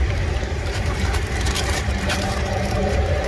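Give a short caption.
Clear plastic magazine wrapper being pulled and torn open by hand.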